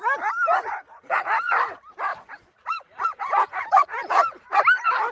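Sled dogs in harness barking and yipping, about three short calls a second, each rising and falling in pitch.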